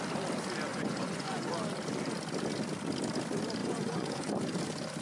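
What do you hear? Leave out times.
The Goodyear blimp's propeller engines running on the ground, mixed with the voices of people standing nearby.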